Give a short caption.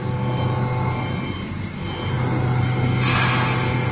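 Water-type mould temperature controller running.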